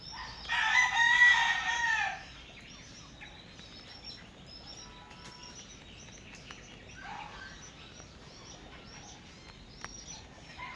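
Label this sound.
rooster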